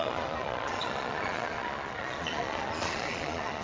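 Badminton rackets striking a shuttlecock, a few sharp hits spaced about a second or more apart, over a steady background of voices in a large sports hall.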